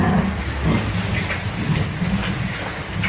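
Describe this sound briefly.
F1 crossbred pigs grunting at close range in a crowded pen.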